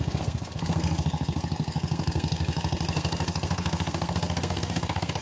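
Motorcycle engine running under way, a fast, even thudding of exhaust pulses heard from on the bike. It eases briefly about half a second in, then picks up again.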